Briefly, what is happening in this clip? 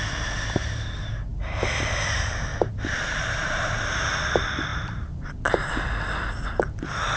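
Heavy breathing.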